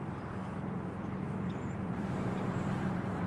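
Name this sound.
engine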